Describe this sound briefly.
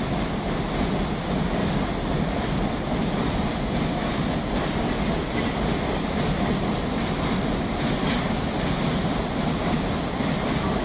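Container freight train hauled by a JR Freight EF210 electric locomotive passing on a nearby track.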